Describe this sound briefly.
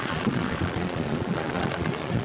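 Wind buffeting an outdoor microphone: a loud, irregular rumble with a few sharp clicks.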